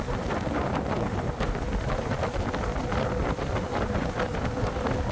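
Road noise from a moving vehicle: a steady low rumble of engine and tyres, with wind buffeting the microphone and a faint steady tone running through it.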